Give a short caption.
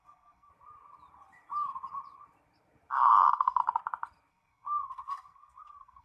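Zebra doves (perkutut) cooing.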